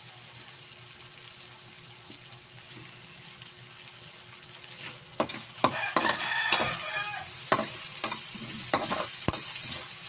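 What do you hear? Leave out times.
Chopped onion, garlic and tomato sizzling faintly in a metal wok.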